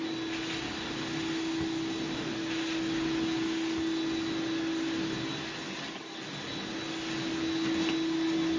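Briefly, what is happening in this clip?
Portable carpet extractor's vacuum running as the floor wand is drawn across the carpet.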